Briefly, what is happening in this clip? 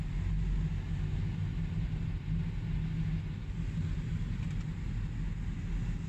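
Steady low rumble of a car's engine and tyres on the road, heard from inside the cabin while driving in traffic.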